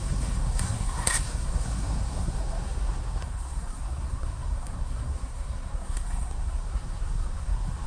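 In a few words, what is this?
road traffic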